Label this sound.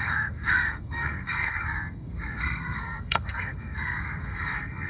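crow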